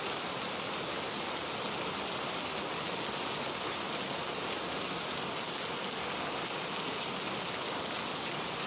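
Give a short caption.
Heavy rain falling steadily, a constant even hiss with no breaks or changes.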